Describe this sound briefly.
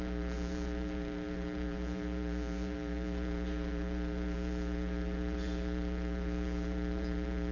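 Steady electrical mains hum with many buzzing overtones, unchanging throughout, with a few faint soft ticks and rustles on top.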